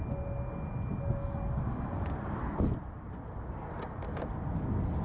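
Steady rumble of motorway traffic and wind. Two short beeps sound early on, a thin high whine runs for about the first two seconds, and a single sharp thump, the loudest moment, comes near three seconds in.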